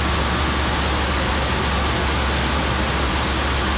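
DLX-150B 'Firebolt' regeneratively cooled liquid-oxygen/ethanol rocket engine firing steadily: a loud, even roar with a steady low hum beneath it. The engine is running at a much lower chamber pressure and a wrong mixture ratio, with significant combustion instability.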